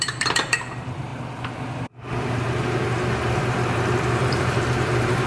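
Chopsticks clinking against a small glass as a flour-and-water slurry is stirred. After a sudden cut about two seconds in, a steady low hum from the stove as the slurry goes into a wok of tofu simmering in sauce over a gas flame.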